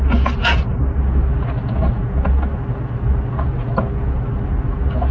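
Light clicks and handling noises of small plastic parts and wires being fitted inside the plastic base of a Xiaomi Mijia humidifier, with a few sharper clicks about half a second in and faint scattered ticks after, over a low steady hum.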